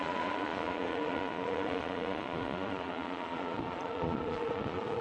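Container freight train's wagons rolling past on an elevated line: a steady rolling rumble with a few held whining tones over it.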